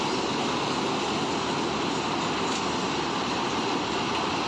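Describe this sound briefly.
KS Combine harvester working through a paddy crop: its engine and cutting and threshing gear running as one loud, steady din.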